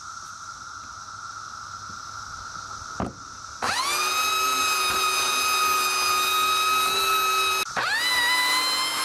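Skil 3/4 HP belt sander switched on about a third of the way in: its motor whines up to a steady high pitch as it runs over wooden deck boards. It cuts out briefly and spins up again about two-thirds through, then winds down with a falling pitch near the end.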